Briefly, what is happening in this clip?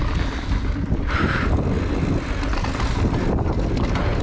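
Wind rushing over the onboard camera microphone of a mountain bike riding fast down a dirt trail. It is a loud, steady, distorted rush of noise, heaviest in the low end, with the ride's rumble mixed in.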